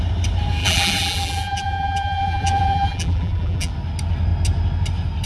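EMD SD40-2 diesel locomotives running with a steady low rumble. About a second in comes a short hiss of air, with a steady high squeal lasting about two seconds. Faint ticks come about every half second.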